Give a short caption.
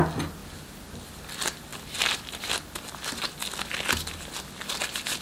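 Soft yeast dough being kneaded by gloved hands: a dense run of sticky pulling and crackling.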